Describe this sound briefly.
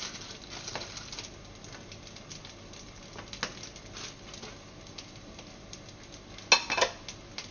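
Fried rice sizzling in a pan as it is stirred, with a utensil scraping and clicking against the pan.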